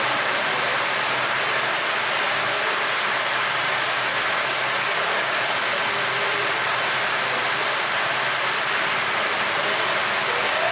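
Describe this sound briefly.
Hot air rework station's handpiece blowing steadily, an even airy hiss that does not change, while it heats a phone motherboard's metal shield to melt the solder and lift it off.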